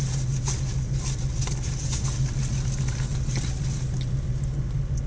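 Steady low hum of an idling car heard from inside the cabin, with faint rustling and light clicks of packaging being handled.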